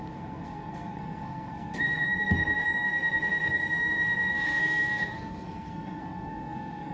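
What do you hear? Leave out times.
Docklands Light Railway train running, heard from inside: a steady electric motor whine over rumble from the track.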